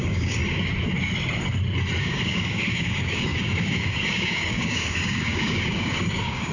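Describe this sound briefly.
Double-stack intermodal well cars of a CSX freight train rumbling past on the rails. The wheel-on-rail noise is loud and steady.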